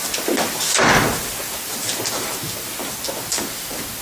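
A stage set door being shut: a softer knock about half a second in, then one loud bang with a short ring about a second in, followed by a few faint small clicks.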